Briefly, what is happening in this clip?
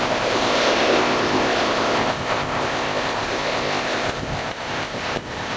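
Ocean surf breaking on a beach: a continuous rushing wash of waves that swells and eases.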